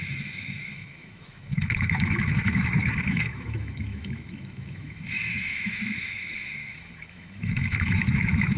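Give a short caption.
Scuba diver breathing through a regulator underwater.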